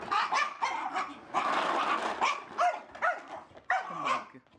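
A dog barking at a child's push toy in a quick run of about a dozen short barks, with a longer, denser stretch about one and a half seconds in.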